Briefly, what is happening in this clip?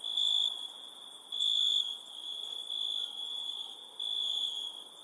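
Crickets chirping at night.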